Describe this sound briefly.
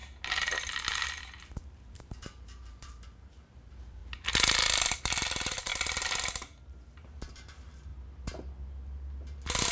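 Manual chain hoist being hauled by its hand chain to raise a lathe bed.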